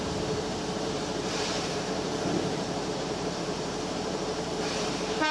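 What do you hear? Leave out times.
Steady train running noise with a constant hum.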